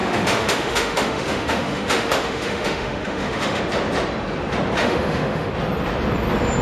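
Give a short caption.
New York City Subway 6 express train running past a station platform at speed without stopping: a steady rumble of steel wheels with rapid clickety-clack over the rail joints.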